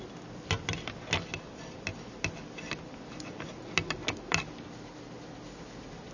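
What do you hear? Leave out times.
Silicone spatula stirring dark chocolate and butter in a small stainless steel saucepan over a double boiler.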